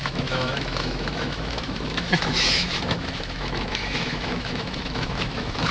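Off-road vehicle running steadily, heard from inside the cab as a low rumble, with rain ticking on the windscreen and the wipers sweeping.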